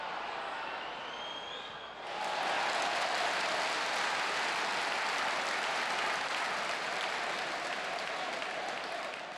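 Football stadium crowd murmuring, then bursting into loud cheering and applause about one and a half seconds in. The noise holds for several seconds before dying away near the end.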